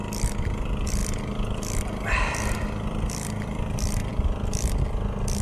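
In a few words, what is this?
machine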